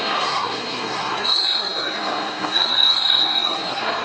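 Spectators chattering in a large gym hall, with two long, steady high-pitched tones, one about halfway through and a longer one near the end.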